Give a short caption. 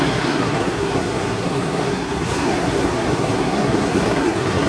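Bus diesel engine running steadily as the bus drives along the road.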